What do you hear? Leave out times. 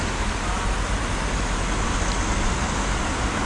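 City street traffic: steady road noise of passing cars.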